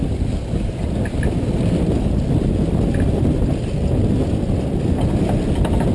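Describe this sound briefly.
Wind rumbling steadily on the microphone aboard a racing sailboat, mixed with water rushing and splashing along the hull, with a few faint clicks.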